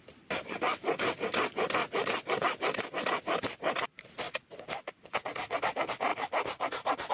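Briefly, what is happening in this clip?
Serrated kitchen knife chopping fast on a plastic cutting board, a quick run of knife strokes against the board while dicing onion.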